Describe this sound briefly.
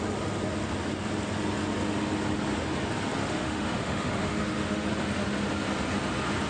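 Tractor engine running steadily at a near-constant speed.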